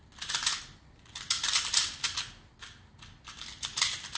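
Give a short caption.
Bursts of fast plastic clicking from a QiYi Wuxia 2x2 speedcube being turned at speed.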